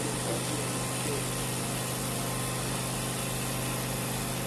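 Steady hiss with a low hum underneath, unchanging throughout, with no distinct stirring or scraping strokes standing out.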